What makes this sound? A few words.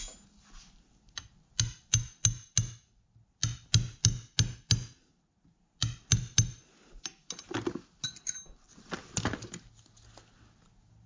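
metal tapping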